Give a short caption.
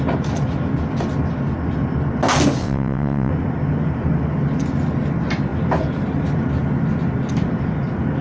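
Unexplained knocks and ticks in a ship's cabin over a steady low hum.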